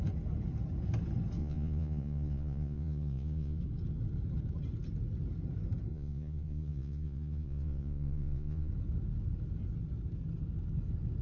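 Steady low rumble inside a Turkish Airlines airliner's cabin, with the plane on the ground just after landing at Istanbul.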